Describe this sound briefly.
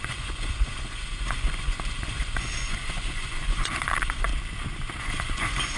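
Dog sled gliding over packed snow.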